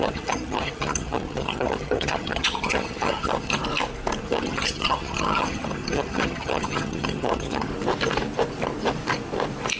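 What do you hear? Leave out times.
Close-miked chewing and biting of raw Arctic surf clam: a steady run of short mouth clicks and smacks.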